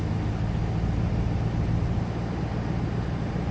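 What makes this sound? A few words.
truck engine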